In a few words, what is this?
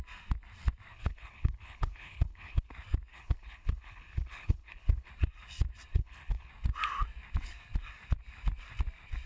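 footsteps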